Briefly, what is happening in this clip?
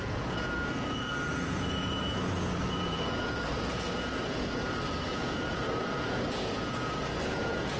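Liebherr R9200 mining excavator moving.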